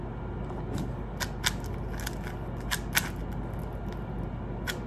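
Plastic 4x4 speed cube being picked up and turned by hand: irregular sharp clicks and clacks as its layers snap round, in two clusters with a lull of about a second and a half in the middle.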